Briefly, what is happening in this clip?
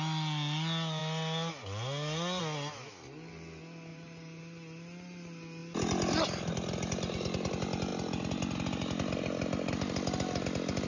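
Large Husqvarna two-stroke chainsaw running at high revs.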